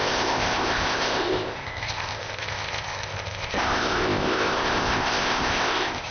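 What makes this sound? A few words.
dragster engine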